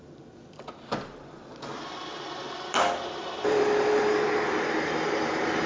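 Ecovacs Deebot T20 Omni robot vacuum starting up: a click, then a faint whir that builds as its suction fan spins up, and a sharp knock about two and a half seconds in. From about three and a half seconds in comes the louder steady whir of it vacuuming on carpet, with a faint humming tone.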